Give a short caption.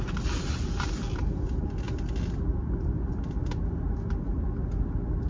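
Cardboard takeout box rustling and scraping as it is opened and handled, over a steady low hum inside a car.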